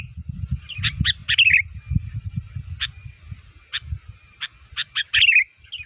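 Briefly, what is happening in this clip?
Sooty-headed bulbul calling over and over.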